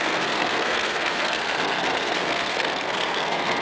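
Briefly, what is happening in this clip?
Heavy rain falling on a car's roof and windows, heard from inside the car.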